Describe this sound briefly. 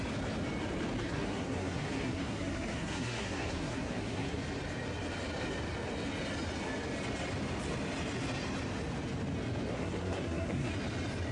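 Freight train cars rolling past.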